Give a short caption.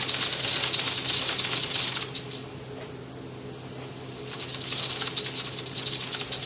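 Lego pneumatic inline-12 engine running on compressed air: a fast, dense rattle from the cylinders and valves over a steady hiss of exhausting air.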